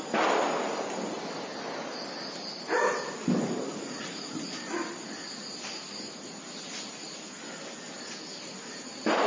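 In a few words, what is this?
bang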